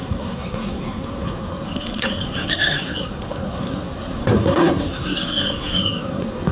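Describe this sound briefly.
Hand tools handled and set down on a corrugated sheet-metal roof: scattered sharp metallic clinks and knocks.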